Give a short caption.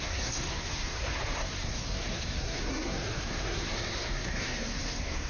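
Steady hiss of fish frying in oil in a pan on a small gas-canister burner.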